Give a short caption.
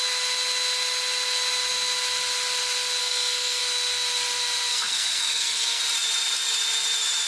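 Milwaukee 2802 cordless drill running a step drill bit into steel tubing: a steady motor whine whose pitch sags a little under the cutting load.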